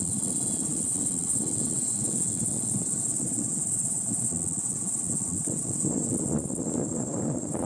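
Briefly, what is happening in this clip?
Steady, high-pitched trilling of an insect chorus in the marsh, with a low rumble underneath.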